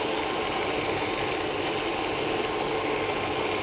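Ground onion-tomato paste frying in hot melted butter in a nonstick pan, with a steady sizzle.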